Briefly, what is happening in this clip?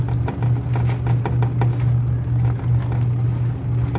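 Small portable washing machine agitating a load of laundry: its motor hums steadily under irregular slapping and churning from the clothes in the tub.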